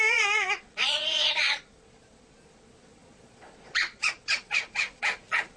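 African grey parrot calling: a wavering, whistle-like call, then a harsh raspy squawk. After a pause, near the end, comes a quick run of about eight short, sharp clicking calls, about four a second.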